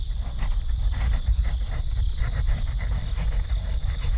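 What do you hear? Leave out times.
Steady high-pitched chorus of night insects.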